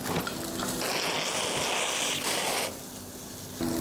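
Cubes of A5 Wagyu beef sizzling in a hot black skillet: a loud hiss that starts suddenly about a second in and cuts off after about two seconds, preceded by a few sharp clicks.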